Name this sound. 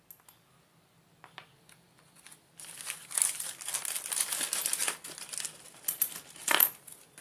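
plastic packaging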